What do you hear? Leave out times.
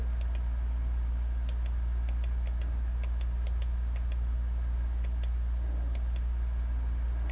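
About twenty faint computer mouse clicks, some in quick pairs, over a low steady electrical hum.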